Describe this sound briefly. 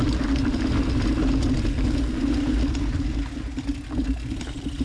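Mountain bike riding down a dirt singletrack, heard from the bike: a steady rumble of wind and tyres on the trail under a constant buzzing hum, with many small rattles and knocks from the bike over roots and rocks.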